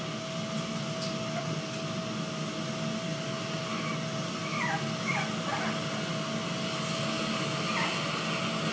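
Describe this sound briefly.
Jack Russell Terrier puppies whimpering.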